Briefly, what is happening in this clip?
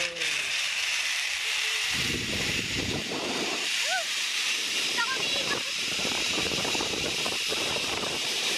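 Zipline ride.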